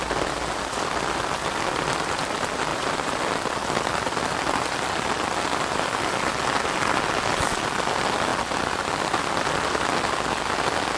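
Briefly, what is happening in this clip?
Steady rain falling.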